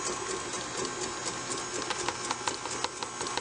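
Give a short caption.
Electric stand mixer running on low speed, its wire whisk beating eggs as sugar is poured in. Its motor whirs steadily.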